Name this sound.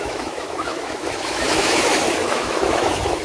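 sea waves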